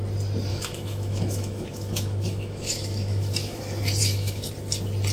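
A fork jabbing and scraping inside a halved lemon as it is squeezed, with faint small clicks and wet squishing of the juice. A low steady hum runs underneath.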